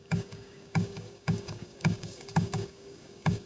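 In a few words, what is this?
paddle shifter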